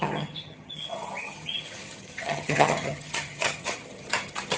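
Black plastic wrapping crinkling and rustling as it is pulled off the end of a fishing rod by hand, in irregular bursts, with a few brief high squeaks in the first two seconds.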